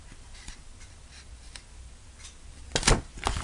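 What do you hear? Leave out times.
Paper pages of a picture book rustling as the book is handled and a page is turned.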